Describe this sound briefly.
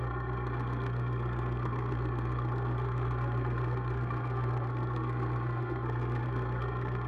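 Tractor engine running close to the microphone.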